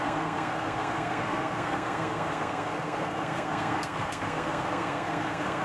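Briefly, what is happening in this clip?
Steady roar of a commercial gas wok range with its burners lit, holding at an even, loud level with a low hum underneath.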